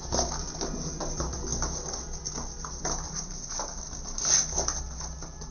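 Kittens moving about on cardboard: a run of small scratches and taps from their paws, with two louder rustles, one about two thirds of the way in and one near the end.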